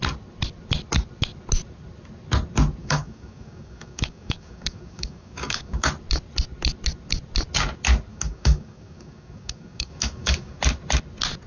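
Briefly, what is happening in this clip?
Lego Technic plastic pins and beams clicking as they are pressed and snapped together by hand.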